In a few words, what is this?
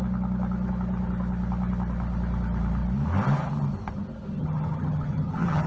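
car exhaust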